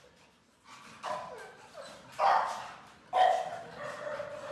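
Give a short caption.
American bully dogs barking repeatedly and excitedly from their kennel cages, one bark after another with short gaps.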